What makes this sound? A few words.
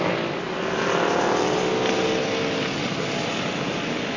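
motorcycle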